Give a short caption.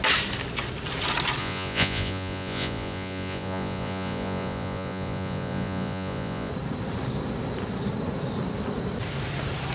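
Machete chopping at a thin tree trunk.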